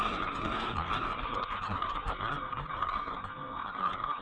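Motocross dirt bike engine under the helmet-camera rider, running hard, its pitch rising and falling with the throttle over the track, mixed with wind and rough noise from the ride.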